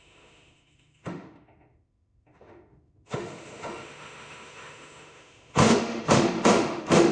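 Cordless impact driver on setting one running a skid-shoe bolt in, then hammering in four or five short, loud bursts near the end as the bolt is driven tight. A single knock about one and a half seconds in.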